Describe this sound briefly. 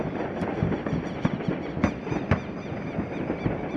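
Many fireworks and firecrackers going off at once: a continuous dense crackle of pops and bangs, with no gap between them.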